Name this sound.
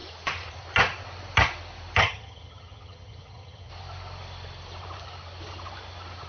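wooden pole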